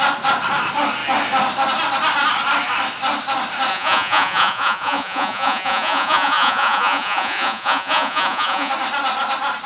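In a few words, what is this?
laughter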